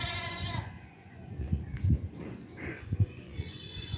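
A single drawn-out bleat from a farm animal in the first second, followed by a few faint low knocks.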